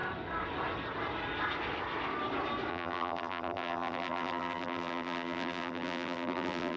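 Eurofighter Typhoon's twin EJ200 turbofans running in afterburner on a low pass: a loud, steady jet roar that turns crackly in the second half.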